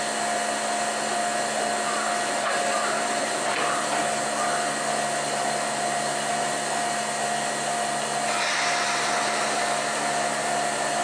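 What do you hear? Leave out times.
Steady whirring hum of a Sotetsu electric train standing at the platform with its onboard equipment running.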